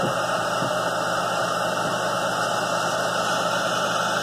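Handheld butane torch burning with a steady hiss as its flame heats a dab rig's banger to a high temperature before a dab.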